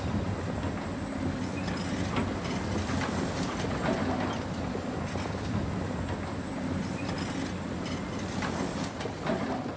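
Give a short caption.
Electric motors and gearboxes of a toy-scale RC excavator whirring steadily while it digs, with many small clicks and knocks from the gears, tracks and bucket working the soil.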